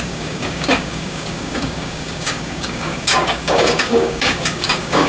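Small clicks and knocks of a bolt and metal seat hardware being handled and fitted by hand into a theater seat. They come scattered at first, then more thickly in the second half.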